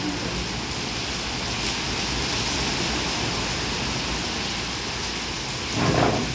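Steady heavy rain, an even hiss of rain pouring down. A short louder swell sounds near the end.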